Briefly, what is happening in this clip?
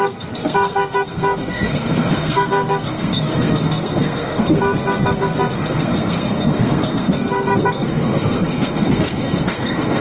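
Train horn sounding long blasts for a grade crossing.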